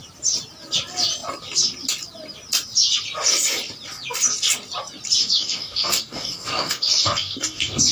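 Close-miked eating sounds: wet chewing and lip smacking as a handful of rice and meat is eaten by hand, with a couple of sharp clicks a little after one and a half seconds in.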